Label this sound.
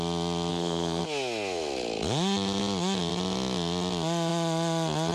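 chainsaw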